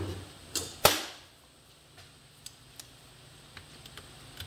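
A sharp knock about a second in, then a few faint light ticks: a small hand tool being handled and then worked against the metal clutch hub of a motorcycle.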